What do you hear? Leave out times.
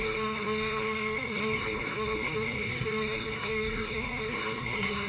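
Outboard motor on an inflatable boat running at a steady cruising speed across the sea, a constant engine hum with no change in speed.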